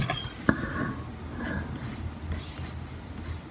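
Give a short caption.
Mechanical pencil drawing on paper: faint, short scratching strokes in quick succession.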